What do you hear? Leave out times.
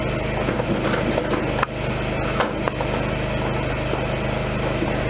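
Regon R1 firewood processor running steadily with a constant machine drone.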